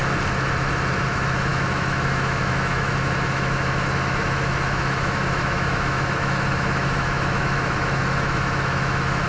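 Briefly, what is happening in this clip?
Truck engine and road noise inside the cab at a steady highway cruise of about 90 km/h: a constant drone with a strong, steady deep hum that does not change.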